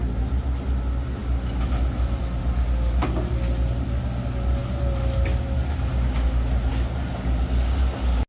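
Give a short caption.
Heavy diesel engine running steadily close by, a low even rumble.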